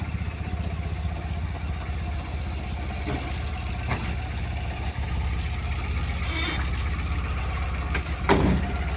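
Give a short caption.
Tata Ace Gold pickup's engine running at a steady idle.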